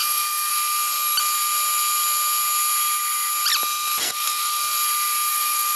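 Metal lathe boring out a pulley blank with a large boring bar: a steady high-pitched whine from the spindle and the cut, with a few brief wavering squeaks and faint ticks as chips come off.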